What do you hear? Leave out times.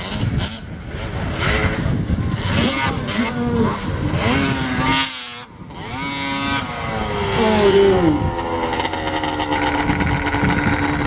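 Racing snowmobile engines revving hard as sleds climb a steep snow hill.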